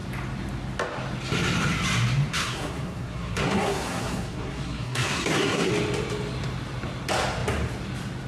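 Workshop sounds: a steady low hum under several short clattering bursts. There are sharp knocks about a second in and again near the end.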